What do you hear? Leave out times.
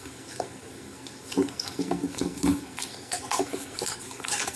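German Shepherd dog chewing boar meat and lamb tail.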